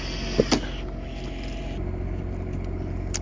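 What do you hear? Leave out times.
A steady low mechanical hum, like an engine idling. Over it come a few sharp metallic clicks from rivet work on aluminium RV roof edge trim.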